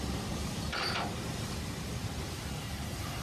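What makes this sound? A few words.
steam locomotive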